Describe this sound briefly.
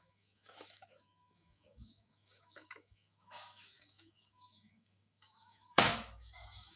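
Plastic shrink-wrap on VHS cassette boxes crinkling as they are handled, with a few sharp knocks as the boxes are set down on a tiled floor.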